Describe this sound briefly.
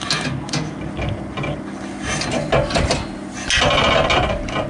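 Irregular small clicks and knocks of hands and a plastic oil bottle handling the metal fittings of a Wilesco D145 model steam engine as it is oiled.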